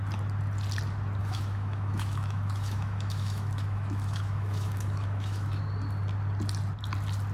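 Close-up eating sounds: wet, clicky chewing and smacking of a mouthful of rice, with the squish of rice being mixed by hand on the plate. A steady low hum runs underneath.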